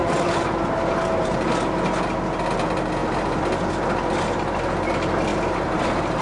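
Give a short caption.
City route bus driving, heard from inside the passenger cabin.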